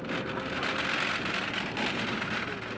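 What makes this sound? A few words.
bus engine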